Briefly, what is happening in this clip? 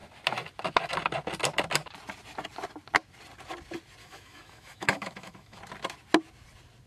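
Hands scraping and packing dry sandy soil around a large plastic water bottle set in a hole, with irregular scrapes and crunches and sharp clicks as the bottle is handled.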